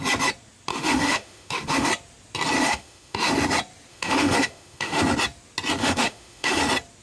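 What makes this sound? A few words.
file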